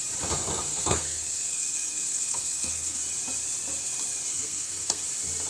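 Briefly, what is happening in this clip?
Perforated steel strainer knocking and scraping against a steel pot as it scoops boiled kachnar buds out of the water, with water sloshing and draining.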